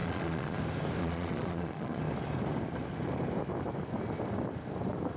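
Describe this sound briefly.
Motorcycle engine running steadily under way, with wind and road noise and surrounding street traffic, including motorcycle tricycles.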